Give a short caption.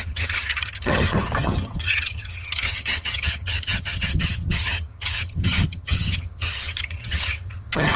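Spray paint cans hissing in repeated bursts, mixed with knocks, clicks and scraping as cans and tools are handled.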